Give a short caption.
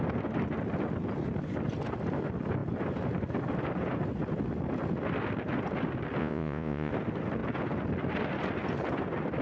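Steady, loud wind noise buffeting the microphone of a camera on a moving motor scooter, with the rush of riding at road speed.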